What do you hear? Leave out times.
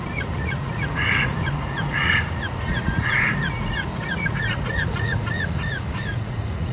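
Birds calling.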